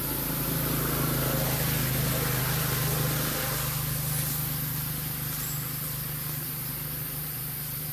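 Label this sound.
vehicle engine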